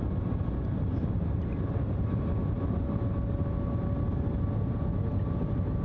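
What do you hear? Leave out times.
Steady cabin noise of the Shanghai maglev train running at speed: an even low rush and rumble with no wheel-on-rail clatter.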